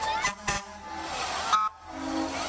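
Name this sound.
fire truck horn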